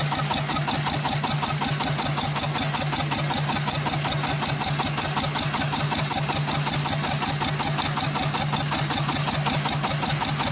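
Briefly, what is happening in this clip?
A small fishing boat's engine running steadily, with a fast, even chugging rhythm and a strong low hum.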